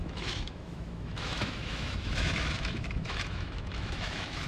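Dry cat food rattling inside a plastic tub as it is handled, in several short crackly bursts, over a low rumble of wind on the microphone.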